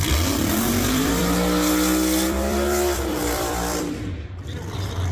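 V8 drag car doing a burnout: the engine revs up, rising in pitch and holding high for a second or so, then drops away about four seconds in.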